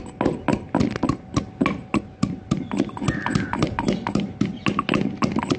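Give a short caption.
Stone pestle pounding a small piece of fresh ginger in a black stone mortar.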